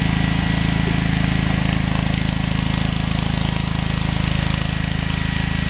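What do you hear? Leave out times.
1978 Wheel Horse C-101 garden tractor's single-cylinder engine running steadily while the tractor pushes wet snow with its front plow blade, with a faint steady high whine over it.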